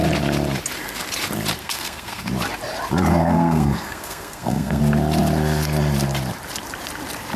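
Dogs play-growling as they wrestle: low, drawn-out growls in several bouts of one to two seconds each, the loudest about halfway through.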